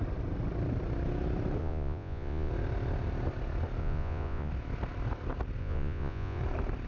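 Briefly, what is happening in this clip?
Wind rumbling hard on a GoPro Session 5's microphone while riding a Peugeot Métropolis three-wheeled scooter at road speed. Under the wind, its 400 cc single-cylinder engine and the motorcycles riding with it can be heard, their engine note rising and falling at times.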